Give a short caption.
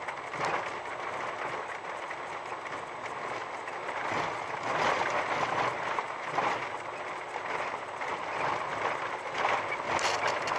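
A VW T5 California van rolling slowly over a rough gravel dirt track: tyres crunching over loose stones, with frequent knocks and rattles as it jolts over the bumps.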